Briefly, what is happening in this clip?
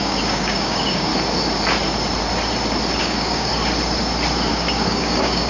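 Chorus of crickets and other insects droning steadily at a high pitch, with a few scattered soft clicks and crackles.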